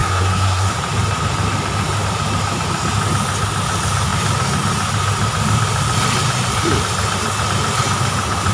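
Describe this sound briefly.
Engine idling steadily.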